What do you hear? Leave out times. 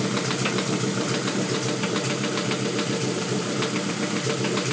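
Honda LS/VTEC hybrid four-cylinder engine idling steadily with a fast, regular knock in time with the engine, which the owner suspects is rod knock but is not sure.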